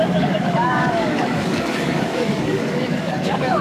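Indistinct voices of people talking nearby over a steady background of street noise, with a short "ja" spoken just before the end.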